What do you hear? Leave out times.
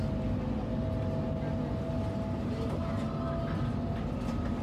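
Inside a Sydney Trains Millennium electric train carriage.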